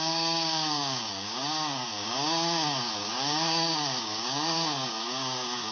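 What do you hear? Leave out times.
Stihl two-stroke chainsaw running at high revs while rip-cutting a large log lengthwise.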